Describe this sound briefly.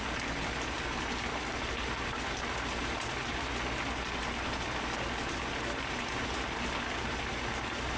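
A pot of kimchi seafood udon simmering on a gas burner: a faint, steady bubbling crackle.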